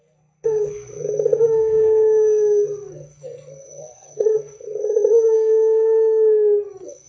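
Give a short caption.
Ringneck dove (puter) cooing loudly over and over: about eight long drawn-out coos, each ending in a falling note, with short pauses between them.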